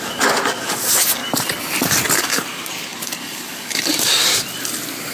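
Scattered, irregular light clicks and knocks: footsteps and handling noise as the camera is carried along the wooden top of the dam.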